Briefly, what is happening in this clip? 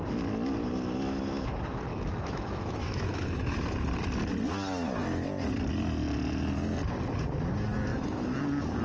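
Fantic XE 300 two-stroke enduro motorcycle engine being ridden hard off-road, its pitch repeatedly climbing under throttle and dropping off as the rider shifts or rolls off.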